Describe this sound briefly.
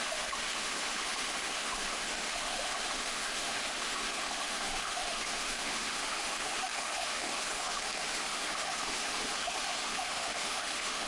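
Small stream flowing, a steady, even rush of running water.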